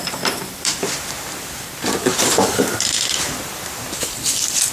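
Scattered light clicks and taps of wooden and plastic toy train cars being handled and set down on a hardwood floor, with a small cluster of knocks about two to three seconds in.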